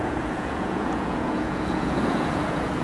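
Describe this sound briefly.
Jet engine noise of a Boeing 737 airliner on final approach passing low overhead.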